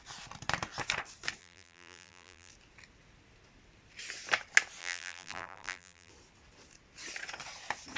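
Pages of a glossy magazine turned by hand: a crackling rustle of paper with each turn, four turns with short quiet gaps between.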